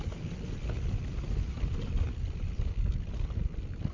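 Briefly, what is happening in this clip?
Mountain bike rolling down a dirt and rock singletrack: a steady rumble of wind on the microphone and tyres on the ground, with scattered clicks and rattles from the bike over stones.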